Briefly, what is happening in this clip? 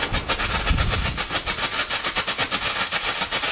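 Zena Disco Flash White strobe firework (30-gram flash pot) burning: a fast, steady run of sharp flash pops over a hiss.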